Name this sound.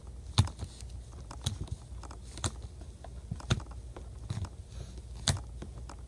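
putty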